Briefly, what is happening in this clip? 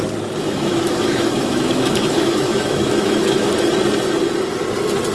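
Metal lathe turning a steel truck axle flange while a large twist drill in the tailstock bores out its centre, the drill cutting with a continuous grating noise and steady machine tones.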